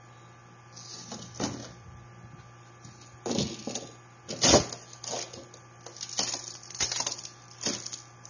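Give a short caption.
Thin scrap wood panels being broken up, cracking and splintering in a series of sudden loud breaks.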